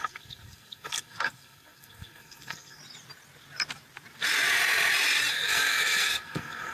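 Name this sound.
drill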